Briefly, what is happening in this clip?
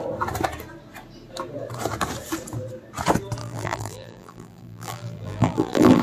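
Cardboard box and paper manuals being handled: flaps and sheets rustling and crinkling.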